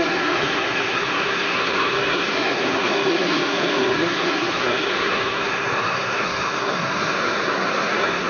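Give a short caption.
Upright vacuum cleaner with a clear dust canister running steadily on carpet: a constant motor whine over a rushing hiss.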